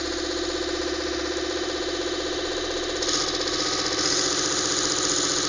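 Miniature bench belt sander running with a steady motor whine. From about three seconds in, a small wooden piece is pressed against the belt and a higher sanding hiss is added.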